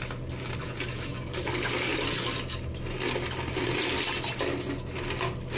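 Dry fusilli and penne pasta poured from a plastic jar into an aluminium pot, the hard pieces rattling and clattering in a dense run of small clicks.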